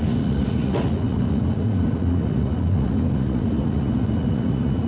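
Berlin S-Bahn class 483 electric train heard from inside a carriage while running, a steady low rumble with a constant hum. A brief sharp click about a second in.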